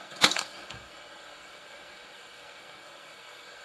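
Two sharp plastic clicks about half a second apart as a compact eyeshadow palette is handled, then quiet room tone.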